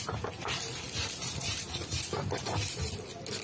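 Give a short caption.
Stone roller rocked and rubbed over a flat grinding stone (shil-nora), crushing chopped onion and garlic into paste: a steady run of irregular crunching and scraping clicks, pausing briefly a couple of times.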